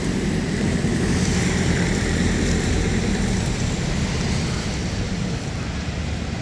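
Steady low outdoor rumble and hiss, with no distinct event standing out.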